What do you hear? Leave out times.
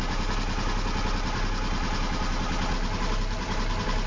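Polaris Ranger UTV engine idling steadily, left running after a fresh oil change to check for drips.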